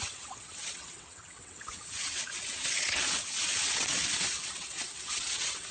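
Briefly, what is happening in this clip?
Splashing and squelching in shallow muddy water as hands work through the mud, with grass and rice stalks rustling.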